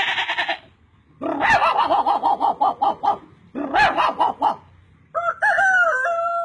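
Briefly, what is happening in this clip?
A man imitating a rooster and hens with his voice: crowing calls and runs of rapid clucking, one after another with short pauses between them.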